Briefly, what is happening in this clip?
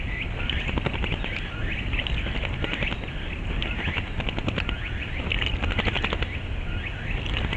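A bird bathing in a shallow pool: short bursts of wing-flapping and splashing, repeated many times. Faint bird chirps run behind.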